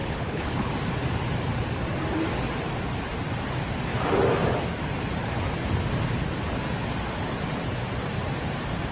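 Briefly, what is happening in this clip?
Steady outdoor wash of water and wind noise.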